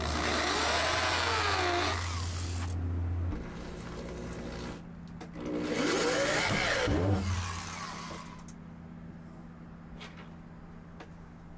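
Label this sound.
power drill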